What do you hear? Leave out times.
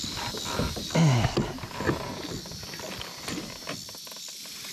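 Insects trilling steadily in a high, evenly pulsing chorus.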